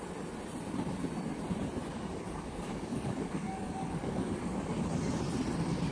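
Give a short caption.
An express passenger train running through the station at speed close by: a loud, steady rush and clatter of coach wheels over the rails.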